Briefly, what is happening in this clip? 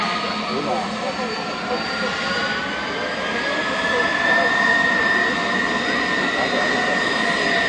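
A Turkish Airlines airliner's jet engines whining as it taxis past.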